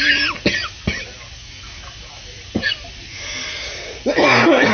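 A person's short vocal sounds, a cough or brief untranscribed utterances, one at the start and a louder, longer one near the end, with a few sharp clicks between them.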